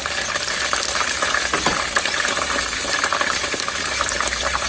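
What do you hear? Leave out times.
Battered okra deep-frying in hot oil in a pot: a steady sizzle full of fine crackles. A few sharp clicks come from tongs knocking against the pot as the pieces are turned.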